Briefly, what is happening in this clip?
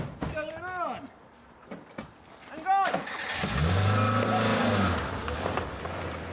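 A couple of sharp clicks.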